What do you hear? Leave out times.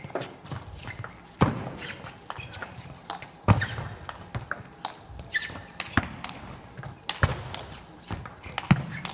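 Table tennis rally.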